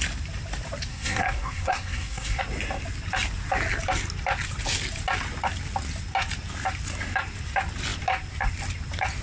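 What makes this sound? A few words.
water buffalo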